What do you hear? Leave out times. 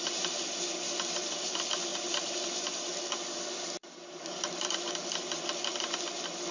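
Chopped onions sizzling in hot oil with cumin seeds in a nonstick pan.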